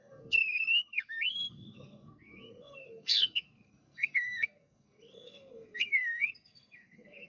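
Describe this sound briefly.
Black-breasted oriental magpie-robin (kacer) singing.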